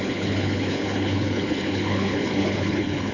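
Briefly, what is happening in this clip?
Kubota DC-70 combine harvester's diesel engine running steadily as the machine cuts rice, a constant low hum with a slight rhythmic pulsing.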